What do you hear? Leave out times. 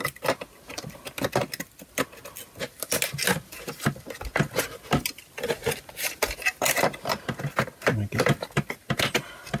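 Irregular light clicks and taps of plastic parts and wires being handled and pressed into place as the wiring and circuit board of a Shark NV602UK power nozzle are fitted back into its plastic housing.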